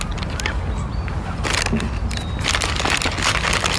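Small paper bag crinkling and rustling as it is handled and opened, in several short bursts, the busiest stretch in the second half.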